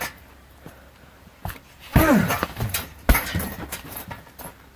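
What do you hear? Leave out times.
Kicks landing on a heavy punching bag.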